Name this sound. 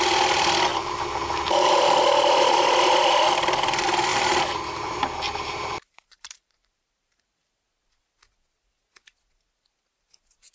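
drill press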